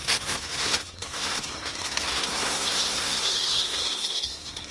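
A plastic cereal bag crinkles as it is pulled open, then Cap'n Crunch Halloween Crunch cereal pours out in a steady rattling stream into a large stainless steel bowl.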